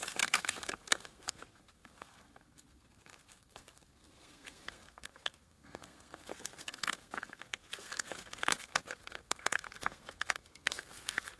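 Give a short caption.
Crinkling and rustling of a food wrapper, with small sharp crackles in spells and short pauses, as butter and cheese are unwrapped and put on freshly baked bread.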